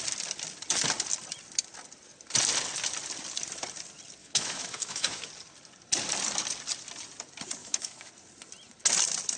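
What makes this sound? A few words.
dry brush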